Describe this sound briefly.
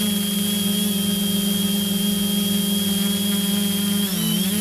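Electric motors and propellers of an FPV drone heard from on board.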